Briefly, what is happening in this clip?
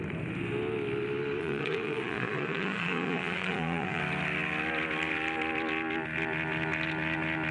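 Several off-road motorcycle engines running and revving as dirt bikes struggle up a steep, loose hill climb.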